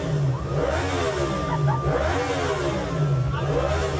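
Sportbike engine revved over and over, its pitch rising and falling about once a second.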